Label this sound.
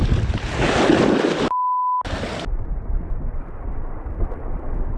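censor bleep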